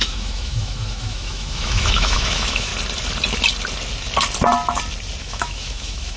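Metal pan tongs clinking on a steel cooking pan of hot curry as it is gripped and lifted off a clay stove, over a soft sizzle. Several sharp metallic clinks about four and a half seconds in, one ringing briefly.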